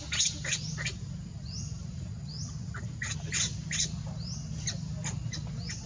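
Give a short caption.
Baby macaque screaming in runs of rapid, shrill, high-pitched squeals.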